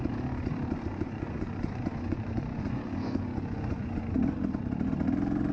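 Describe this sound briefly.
2019 KTM 250 XC two-stroke dirt bike engine under a riding load.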